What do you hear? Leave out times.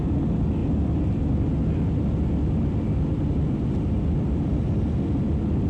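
Jet airliner cabin noise in flight: a loud, steady low roar of the engines and rushing air, heard from a seat beside the wing.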